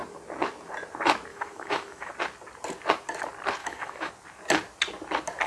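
Close-up chewing of crunchy raw vegetables: irregular crisp crunches, a few each second.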